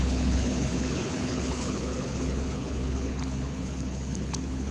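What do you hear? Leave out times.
Steady low hum under a rushing background noise.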